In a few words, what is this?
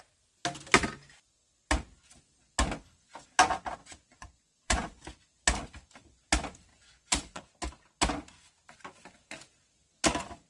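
tool strikes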